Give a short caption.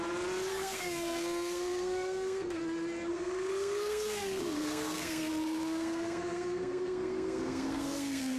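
Superbike racing motorcycles at full throttle, coming closer.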